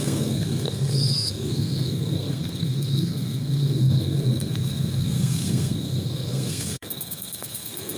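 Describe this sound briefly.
Night insects, crickets among them, trilling steadily on one high pitch, with a few short chirps from other insects and a low rustling underneath.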